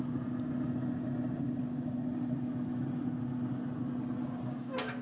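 Traeger pellet grill running on the smoke setting: a steady mechanical hum with a rushing whoosh, typical of the grill's fan blowing air through the fire pot.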